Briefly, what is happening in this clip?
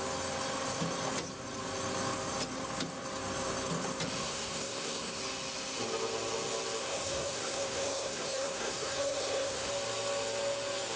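Carbide-tipped circular cold saw cutting solid round metal bar: a loud, steady hiss of cutting over a hum.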